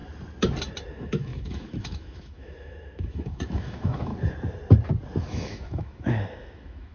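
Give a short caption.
A person moving about and handling gear: irregular knocks and clanks.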